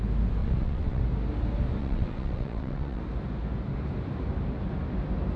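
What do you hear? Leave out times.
Street traffic running steadily.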